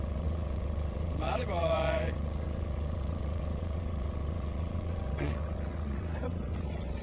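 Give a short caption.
A steady low motor drone holding several fixed tones, from an unseen engine.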